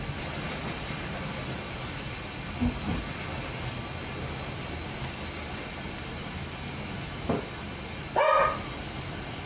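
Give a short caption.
Soft rustling and clicks of steel feeding tongs and a thawed rodent being worked in a plastic rack tub of wood-chip bedding over a steady high hiss.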